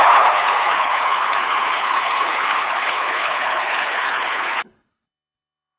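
Audience applauding at the end of a speech, loudest at the start and slowly fading, then cut off abruptly about four and a half seconds in.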